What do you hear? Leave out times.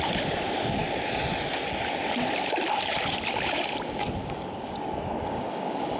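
Water sloshing and lapping around a landing net held in choppy shallow sea water.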